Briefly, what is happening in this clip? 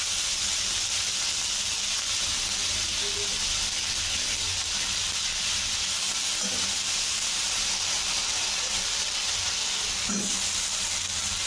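Food sizzling as it fries in a pan and is stirred, with a few light knocks.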